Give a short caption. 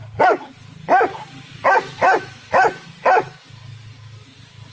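German shepherd barking loudly.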